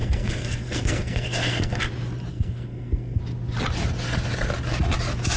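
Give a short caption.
Roll of glossy blue adhesive craft vinyl being handled and unrolled by hand, crinkling and rustling with irregular clicks and taps as the sheet is flattened on a wooden table.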